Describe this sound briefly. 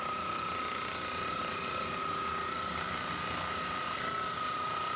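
Handheld percussion massage gun running steadily against a person's lower back, its motor giving a continuous high whine over a fast buzzing.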